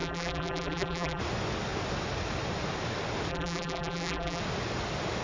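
Mountain river rushing steadily over a small waterfall and down a narrow rocky chute, a constant roar of white water.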